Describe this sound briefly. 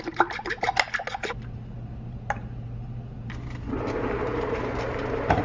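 Cooking sounds: an egg cracked on a ceramic bowl.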